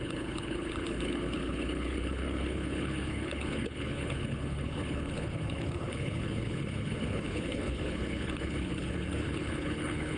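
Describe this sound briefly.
Yamaha XTZ 125's single-cylinder four-stroke engine running as the bike is ridden, its pitch rising several times as it accelerates.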